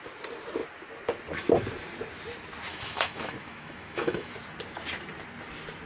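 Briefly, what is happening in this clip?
Kraft cardstock being folded and creased by hand on a scoring board, with paper rustling and scraping and light taps and clicks throughout.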